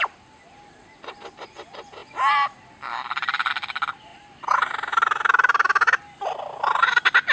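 Superb lyrebird singing a mimicry medley: a falling laser-like sweep, a string of clicks, a short wavering trill and fast rattling phrases, then a run of rapid falling laser-like 'pew' sweeps near the end.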